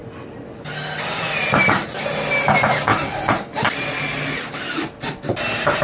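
Cordless drill running and boring a hole into a plywood panel, in two runs: the motor starts about half a second in, stops briefly past the middle and starts again near the end, with sharp clicks and knocks over the motor's whine.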